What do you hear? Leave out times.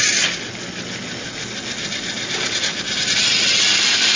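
Battery-powered Gordon toy train's motor and plastic gears whirring and ratcheting.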